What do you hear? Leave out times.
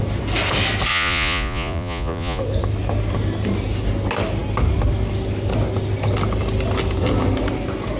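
Screwdriver working the screws out of a washing machine's plastic control-panel housing, with the board and panel handled.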